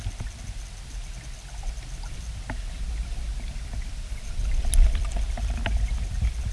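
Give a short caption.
Muffled low rumble of river current near a weir, heard underwater.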